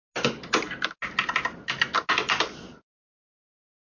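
Computer keyboard typing: a quick run of about a dozen keystrokes, stopping about three seconds in.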